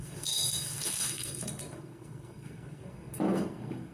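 Dry whole spices (dried red chillies, bay leaves and whole garam masala) tipped off a ceramic plate into an empty aluminium kadai, clattering and clinking against the metal for about a second. A single sharp knock follows about three seconds later.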